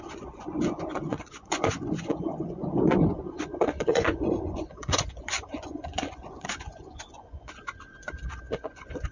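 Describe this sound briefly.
Screwdriver driving small screws into a soundbar's board bracket and plastic housing, with irregular clicks, taps and scrapes of plastic and metal parts being handled.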